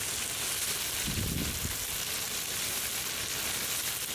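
Diced bell peppers and sweet corn sizzling in butter in a large hot pan, a steady frying hiss. A brief low rumble about one and a half seconds in.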